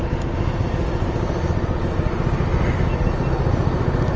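BMW K1600 Grand America's inline-six engine idling steadily.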